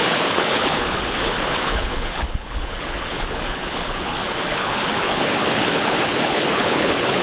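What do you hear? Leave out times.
Steady rushing of a stream, an even wash of water noise.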